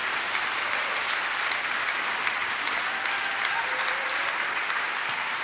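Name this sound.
audience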